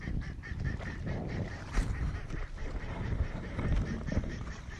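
Ducks calling repeatedly, with water sloshing as someone wades through the shallows in boots; a sharp knock about two seconds in.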